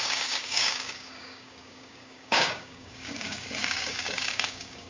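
Kitchen clatter as dishes and small hard items are handled on a counter, with one sharp knock about halfway through and scraping and rustling after it.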